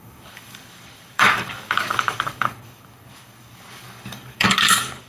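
Small metal hand tools clinking and clattering as they are handled and set down on the workbench. The first burst comes about one and a half seconds in as a quick run of clicks; a second, shorter clatter comes near the end.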